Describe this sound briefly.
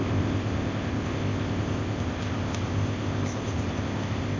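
Steady low hum under an even background hiss, with a few faint light ticks.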